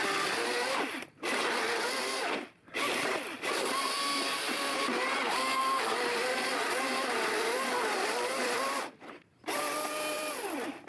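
Battery-powered Milwaukee M18 chainsaw cutting through a log, played back sped up, so the motor's whine is high and wavers up and down as the load changes. The sound drops out briefly three times as the saw stops between cuts.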